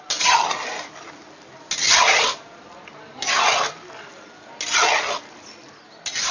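A metal spatula scraping and stirring meat curry in a kadai (wok), five strokes about one and a half seconds apart.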